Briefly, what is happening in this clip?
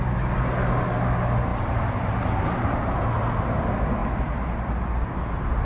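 Distant engine noise.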